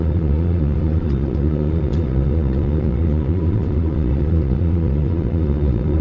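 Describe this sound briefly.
Cabin noise of a jet airliner in flight, heard from a window seat over the wing: the turbofan engine and the airflow make a steady low rumble, with a faint steady whine above it.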